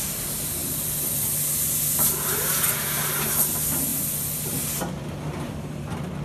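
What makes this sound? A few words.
pallet changer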